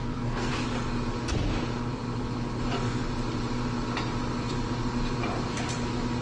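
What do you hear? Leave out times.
Workshop sounds.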